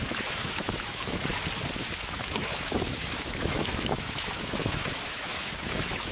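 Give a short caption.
Steady rush and splash of water from dragon boat paddles and hulls moving at speed, with wind noise on the microphone.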